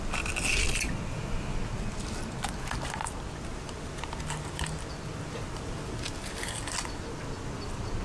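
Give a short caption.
An 8-inch Dexter fillet knife cutting a yellow jack along the backbone and over the rib cage, giving scattered sharp clicks and scrapes as the blade meets bone and the fillet table.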